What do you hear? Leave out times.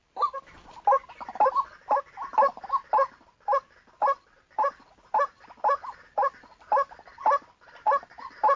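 White-breasted waterhen calling.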